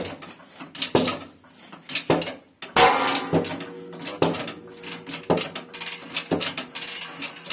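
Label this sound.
hydraulic press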